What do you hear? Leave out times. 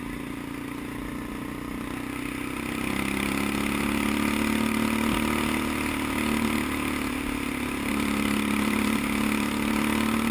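Small off-road vehicle engine running under way along a dirt trail, its pitch climbing as it speeds up.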